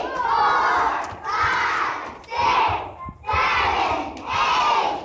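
A large crowd of young children shouting together in loud repeated bursts, about five or six, roughly a second apart.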